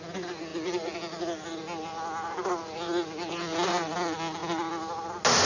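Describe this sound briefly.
A fly buzzing, its pitch wavering up and down as it flies about.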